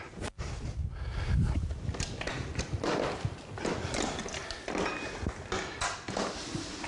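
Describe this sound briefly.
Footsteps and scattered knocks and rustles from someone moving about and handling things, irregular and with no steady rhythm.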